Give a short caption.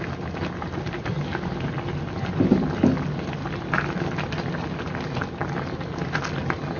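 Pot of clear spinach soup boiling: a steady bubbling with a scatter of small pops.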